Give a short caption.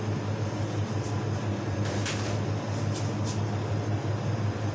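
A steady low machine hum over a soft even hiss.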